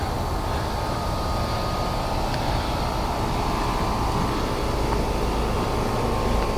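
Steady outdoor background noise with a faint hum and no distinct events.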